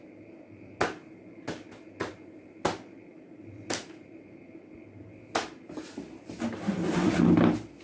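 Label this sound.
clicks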